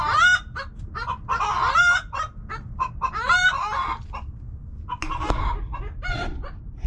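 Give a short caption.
A backyard flock of chickens clucking and calling.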